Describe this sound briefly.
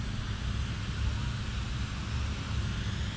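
Steady hiss of water spraying from a garden hose nozzle over a lawn.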